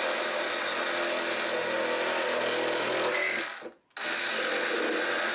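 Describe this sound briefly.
Milwaukee Hackzall cordless one-handed reciprocating saw cutting through PVC pipe, running steadily.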